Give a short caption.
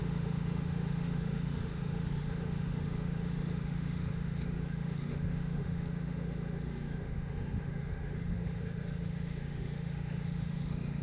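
Honda single-cylinder four-stroke engine on a Ryan Lawnaire walk-behind core aerator, running steadily while the machine is pushed across a lawn pulling soil plugs.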